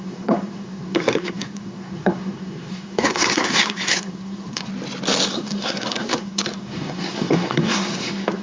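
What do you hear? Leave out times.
Nail-art tools and supplies being handled on a tabletop: packaging rustling and crinkling in several bursts, with light knocks and clicks as items are set down.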